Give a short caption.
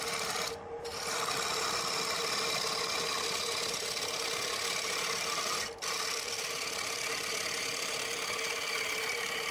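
A turning tool cutting into a large wooden blank spinning on a wood lathe: a continuous scraping hiss of shavings being cut, with a steady hum underneath.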